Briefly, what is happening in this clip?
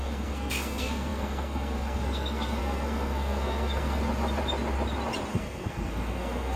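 Heavy diesel earthmoving machinery running: a deep, steady engine drone with a fainter whine that rises and falls above it.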